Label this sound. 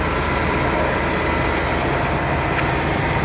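bus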